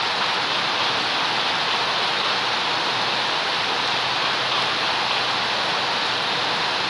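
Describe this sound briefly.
Steady rain falling on plants and wet ground, an even hiss that does not let up.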